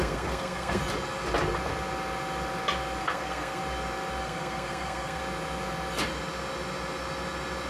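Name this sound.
hydraulic press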